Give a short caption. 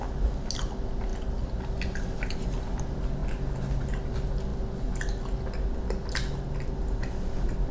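Close-up chewing and biting of a burrito: a steady run of short, wet mouth clicks.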